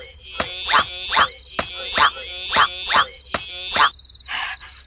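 An axe chopping into wood: about ten sharp knocks, two or three a second, stopping about four seconds in. Each chop is followed by a short high-pitched sound, over a steady background of chirping crickets.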